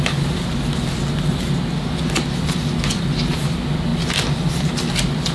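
Trading cards being handled and flipped through, with scattered light clicks and scrapes of card edges, over a steady low hum.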